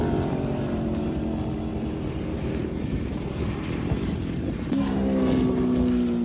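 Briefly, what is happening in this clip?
Off-road race vehicle engines running past at speed, each engine note sinking slowly in pitch.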